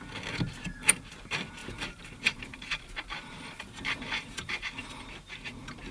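Spanner working a bolt on the brake master cylinder: irregular small metallic clicks and knocks as the bolt is undone.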